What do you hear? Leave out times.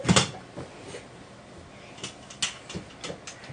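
A lamp being dusted and handled: a few scattered light knocks and clicks.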